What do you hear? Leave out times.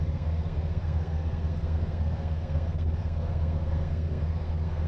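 Scania N230UD double-decker bus's five-cylinder diesel engine and road noise heard from inside the passenger saloon while the bus runs along the road: a steady low drone.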